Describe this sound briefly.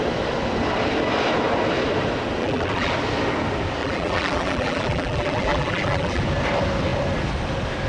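Spirit Airlines Airbus A320-family jet taking off: its twin turbofan engines at takeoff thrust, a steady loud roar through the takeoff roll and lift-off.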